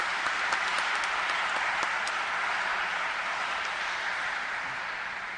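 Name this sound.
crowd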